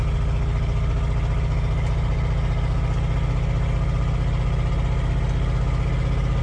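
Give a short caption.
1989 Ford F250's 5.8-litre V8 running steadily under way, heard from inside the cab, now fed by a newly replaced in-tank fuel pump.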